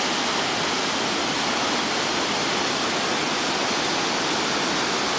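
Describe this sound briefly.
Loud, steady rush of a high, heavy-flowing waterfall pouring down a rock cliff into the gorge below.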